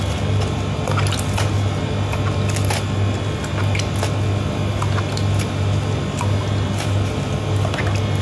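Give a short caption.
Pastry brush dabbing syrup onto a soft sponge cake and knocking against a plastic tub, giving faint scattered taps and clicks over a steady low hum in the room.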